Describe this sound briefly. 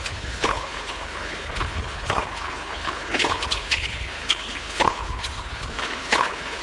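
Tennis rally.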